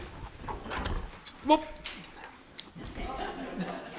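A man's short exclamation, "whoop!", with knocks and low bumps as a heavy object is handled and lifted from a table.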